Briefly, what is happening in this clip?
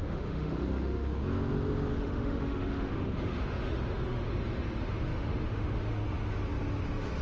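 Yamaha Ténéré 700's parallel-twin engine with an Akrapovič exhaust, running under way, its pitch climbing and dropping several times as the rider accelerates, eases off and shifts gears.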